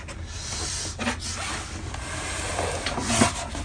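A fingertip rubbing and scraping over the rear panel of a Sansui AU-D607F amplifier, with a light knock about a second in and a louder one near the end as the unit is handled.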